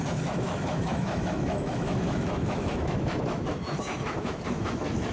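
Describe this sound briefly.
Passenger coaches of a Strasburg Rail Road steam train rolling past close by, steel wheels clicking over the rail joints in a steady clickety-clack over a rumble, with a few brief high squeaks.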